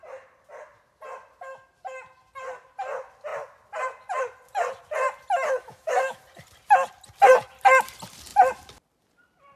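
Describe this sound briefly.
Hunting hounds baying as they run a snowshoe hare's track.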